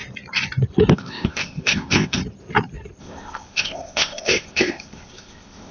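Kitchen knife chopping vegetables on a plastic plate, first tomato and then green bell pepper: a run of irregular sharp clicks as the blade strikes the plate, the loudest about half a second in.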